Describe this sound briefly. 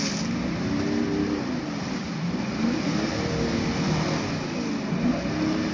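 A 4x4's engine being revved up and down repeatedly as it pushes through deep mud and water, the revs rising and falling in about four swells.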